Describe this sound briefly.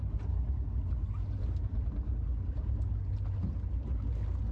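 Mercury outboard motor running steadily with a low rumble as a small aluminium boat moves over open water, with short slaps of water against the hull and wind buffeting the microphone.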